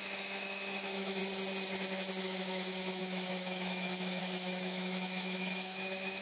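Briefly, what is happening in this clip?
Electric palm sander running steadily, sanding and rounding over the edges of a small pine 2x4 block.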